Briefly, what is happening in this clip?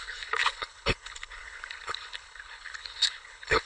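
Kayak paddling: water splashing and dripping off the carbon paddle blades with each stroke, with small knocks throughout.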